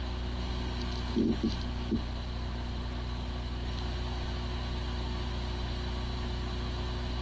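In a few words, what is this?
hard drive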